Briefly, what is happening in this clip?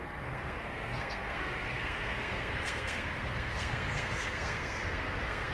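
Steady outdoor background noise with a strong low rumble, and a few faint short high sounds now and then.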